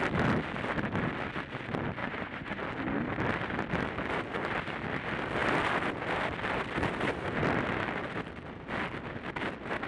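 Dirt bike engine running on the move, rising and falling in loudness several times, mixed with heavy wind buffeting on the microphone.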